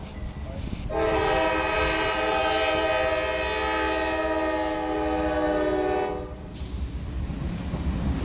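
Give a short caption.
Freight locomotive's multi-chime air horn.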